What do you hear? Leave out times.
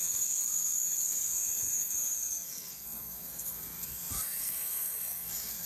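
High-speed dental air-turbine handpiece with a round bur whining at a high pitch as it cuts out a filling plug from a molar. Its pitch falls away each time it is eased off and climbs back as it speeds up again, several times.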